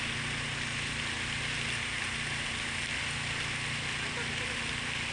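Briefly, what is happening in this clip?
Large fountain's water jets splashing steadily into the basin as an even hiss, over a low steady hum.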